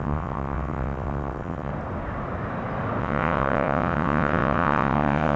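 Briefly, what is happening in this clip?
Boeing P-8 Poseidon's twin CFM56 turbofans as it flies low overhead on landing approach with gear down.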